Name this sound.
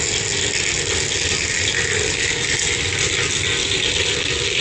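water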